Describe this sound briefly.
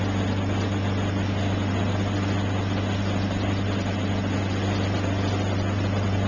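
Motorboat engine running steadily at towing speed, a constant low drone, over a steady rush of wake water and wind.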